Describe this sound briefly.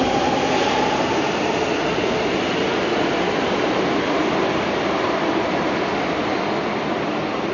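Madrid Metro train 9060 pulling away from an underground platform.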